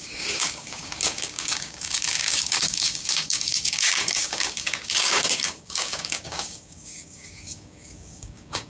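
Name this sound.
card pack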